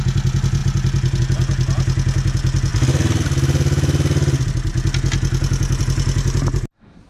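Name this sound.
engine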